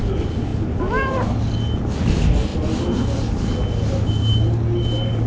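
A cat gives one short meow that rises and falls in pitch, about a second in. A steady low hum runs underneath, and a faint high beep repeats at a steady pace from about one and a half seconds in.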